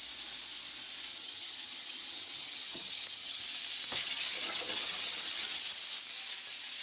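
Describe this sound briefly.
Broccoli and carrots sautéing in a hot skillet, a steady frying sizzle.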